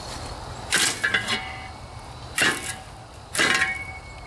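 A metal shovel knocking against metal: four sharp clanks about a second apart, each ringing briefly.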